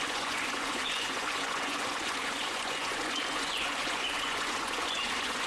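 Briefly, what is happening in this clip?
Ambient nature soundtrack.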